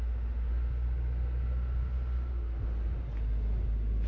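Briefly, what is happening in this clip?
A small ferry boat's engine running steadily under way: a loud, low, even drone, with a steady rushing noise over it.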